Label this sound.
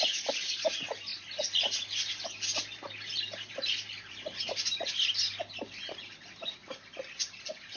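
chicken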